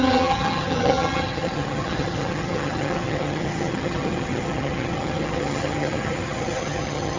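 An MP54AC locomotive's horn sounds two short blasts of a chord, ending about one and a half seconds in. After that comes the steady rumble of GO Transit bilevel passenger coaches rolling along the track.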